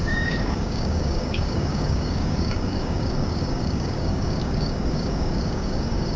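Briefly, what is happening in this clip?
Steady low background hiss with a faint high, evenly pulsing whine, broken by a few light, sharp clicks of fine tweezers and tools against a watch movement's small metal parts.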